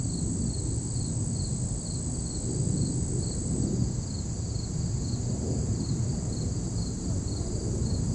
Queeny Park Fox Run Trail, St. Louis, Missouri, USA - Queeny Fox Run Trail
Missouri, United States, August 2022